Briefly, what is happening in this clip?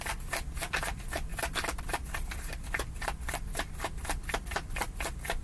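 A tarot deck being shuffled by hand.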